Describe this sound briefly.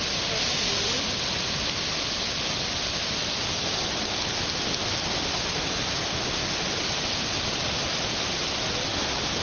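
Steady rushing roar of a river in flood, an even, unbroken wash of water noise that holds at one level throughout.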